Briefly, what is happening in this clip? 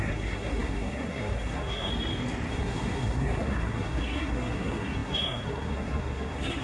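Busy street noise: a crowd of people talking over a steady traffic rumble, with a few short car-horn toots scattered through it.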